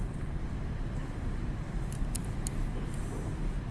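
Steady low rumble of room background noise, with a few faint light clicks a little past halfway.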